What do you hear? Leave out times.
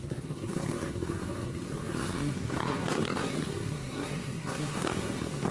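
Dirt bike engines running, one revving up and down.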